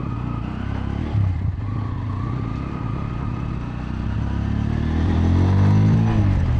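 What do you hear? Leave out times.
Bajaj Pulsar N160's single-cylinder engine pulling away from a stop and accelerating.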